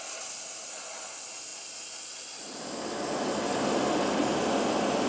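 Iwata Eclipse dual-action airbrush hissing as it sprays paint onto styrene model roof panels. Nearly three seconds in, a louder, lower steady machine whir joins the hiss.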